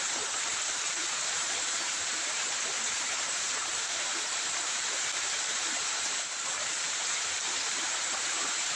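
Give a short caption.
Steady hiss of heavy rain falling, with a few faint drop ticks.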